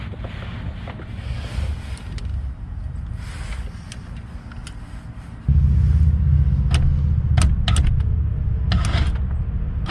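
RV entry-step electric motor, powered through clip leads from a battery jump pack, starts running about five and a half seconds in with a steady low drone as it drives the step linkage. Sharp clicks and a short scrape come over it near the end.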